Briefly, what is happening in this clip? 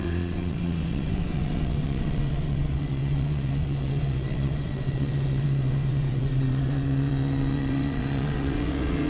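Race-prepared Lotus Twin Cam four-cylinder engine of a Tornado Fiat 600, heard from inside the cabin while driven hard on track. The revs climb and sag with the throttle.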